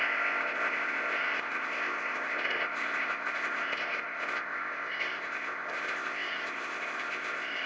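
Steady mains-frequency hum and buzz from two microwave oven transformers in series driving about 5,000 volts into a cooker switch and socket, which is arcing and starting to smoke inside. A short high beep repeats about once a second.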